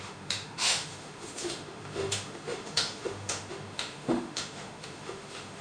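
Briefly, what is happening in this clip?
Close-up eating sounds of rice eaten by hand.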